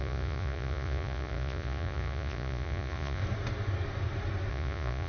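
Steady low background rumble, with a few faint light clicks about one and a half to three and a half seconds in.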